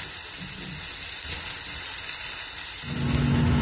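Sliced onions sizzling in olive oil and butter in a stainless steel wok as they are stirred with a silicone spatula, with one sharp tap about one and a half seconds in. Near the end a low steady hum comes in and grows louder.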